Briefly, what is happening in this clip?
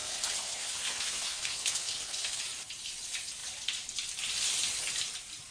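Handheld shower head spraying water.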